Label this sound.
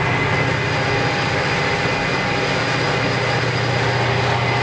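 diesel locomotive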